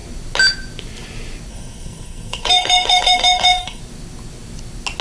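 Retevis RT628 walkie-talkie beeping as its buttons are pressed: a button click with a short key beep about half a second in and again near the end, and in the middle a rapid train of beeps, about seven a second, lasting just over a second.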